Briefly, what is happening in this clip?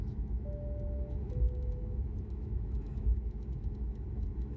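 Steady low rumble of a jet airliner's engines and airframe heard inside the cabin as it taxis.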